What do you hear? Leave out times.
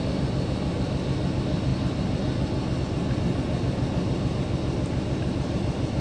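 Burmeister & Wain double-acting two-stroke marine-type diesel engine running: a loud, steady, very fast even beat over a low hum.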